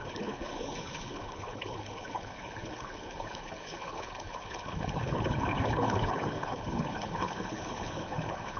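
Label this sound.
scuba bubbles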